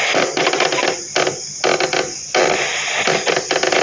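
Static and crackle from a Philips Philettina transistor radio's speaker as its tuning knob is turned between stations. The hiss comes and goes in patches, broken by sharp clicks and short quiet gaps.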